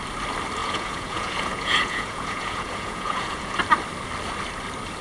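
Hot tub jets churning the water in a steady, low bubbling rush. A short laugh comes just before four seconds in.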